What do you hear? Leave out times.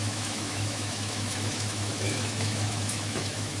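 Ginger paste, cumin powder and whole spices frying in hot oil in a steel wok: a steady sizzle with fine crackles and pops.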